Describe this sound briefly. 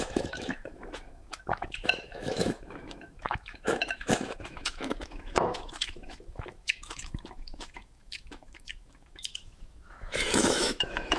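Close-miked mouth sounds of a person drinking broth straight from a bowl: a long run of gulps, sips and swallows.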